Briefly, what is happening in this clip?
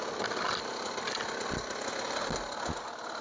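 Enduro dirt bike engine idling steadily.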